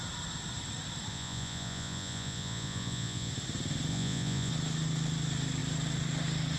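Outdoor forest ambience: a steady high insect drone, joined about four seconds in by a low, steady motor hum that grows louder.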